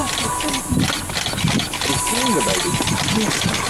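Indistinct overlapping talk from several people, murmured rather than clear, running through the whole stretch.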